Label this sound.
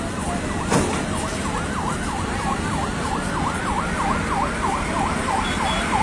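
siren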